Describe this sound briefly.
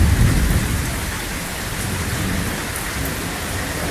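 Heavy rain falling steadily.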